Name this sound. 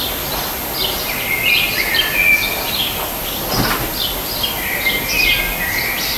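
sparrow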